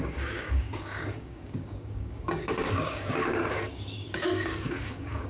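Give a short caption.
A metal spatula stirring and scraping thick lentil dal in a wok, in several separate spells of stirring.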